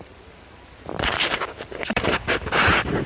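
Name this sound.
circuit breaker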